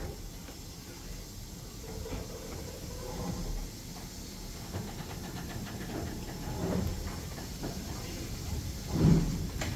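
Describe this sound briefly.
BR Standard Class 2MT 2-6-0 steam locomotive 78022.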